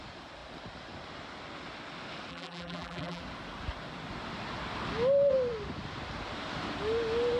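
Water rushing down a water-slide tube with wind noise on the microphone, building through the ride. A person's voice gives two long calls over it, the loudest about four and a half seconds in and a second, slightly rising one near the end.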